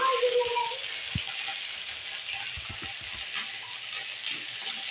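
Masala paste sizzling steadily as it fries in hot oil in a kadai, with a few soft knocks.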